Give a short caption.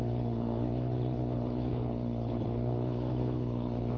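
MRF 140 RC-Z pit bike's single-cylinder four-stroke engine under way while riding.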